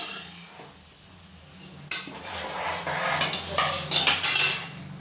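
A long metal spoon scraping and clinking against a steel kadai (wok) as it stirs in the hot oil, with a single click near the start. The scraping clatter starts about two seconds in and grows louder, over a steady low hum.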